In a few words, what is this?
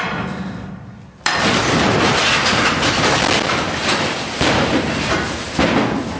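banging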